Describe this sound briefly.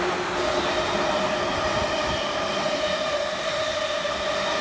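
Electric trains passing close by.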